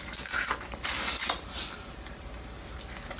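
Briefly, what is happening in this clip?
Close-up eating sounds of crab being eaten by hand.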